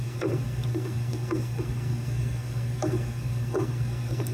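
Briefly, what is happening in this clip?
Irregular small clicks and ticks from drag-soldering the pins of a laptop LVDS display connector with a soldering iron, over a steady low hum.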